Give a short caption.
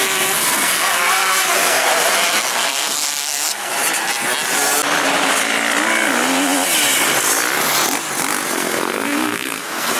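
Motocross dirt bikes racing on a dirt track, several engines revving hard, their pitch rising and falling repeatedly as the bikes accelerate and slow for the corners.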